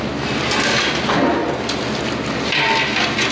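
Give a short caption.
Steel nuts rattling and clattering inside a rusty metal snowmobile fuel tank as it is tipped and shaken, in irregular bursts. Gasoline and rusty sludge pour out into a plastic drain pan: the nuts are scouring rust from the tank during a flush.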